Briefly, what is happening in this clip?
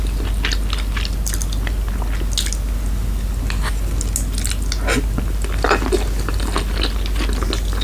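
Close-miked chewing of cheesy shrimp gratin with broccoli: many small wet mouth clicks and smacks, over a steady low hum.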